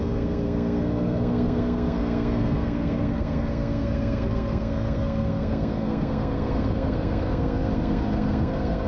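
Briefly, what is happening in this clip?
KTM Duke 200's single-cylinder four-stroke engine running at road speed under the rush of wind noise.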